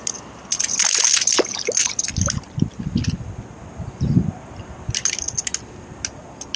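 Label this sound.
fish splashing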